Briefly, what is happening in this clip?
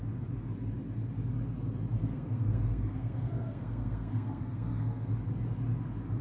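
Steady low rumble throughout, with no distinct events.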